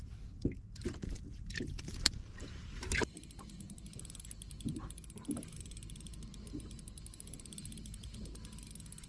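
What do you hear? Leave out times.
Irregular clicks and knocks of fishing gear being handled on a small boat: metal fish-grip pliers clamping and a small caught fish being unhooked.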